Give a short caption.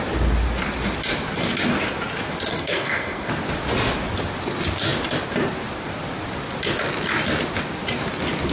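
Plastic Lego Technic parts being handled and pressed together by hand.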